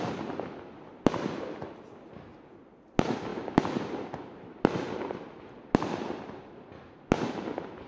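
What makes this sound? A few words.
fireworks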